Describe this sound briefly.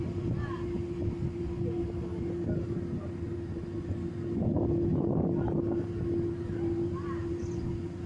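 Diesel bus running along a winding mountain road, heard from inside near the back.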